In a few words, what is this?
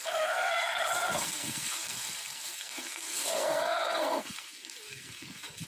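chicken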